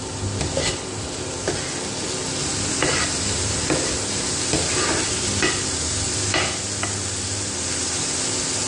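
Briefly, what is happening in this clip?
Plastic spatula stirring and scraping sweetcorn and chopped vegetables in a non-stick frying pan, in separate strokes.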